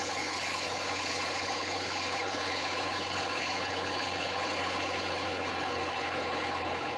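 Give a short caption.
Landini 14500 tractor's diesel engine pulling a plough under load, with a steady engine note throughout.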